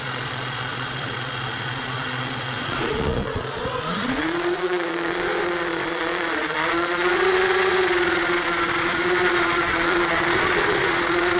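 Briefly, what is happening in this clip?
Electric motors and propellers of an FPV racing quadcopter.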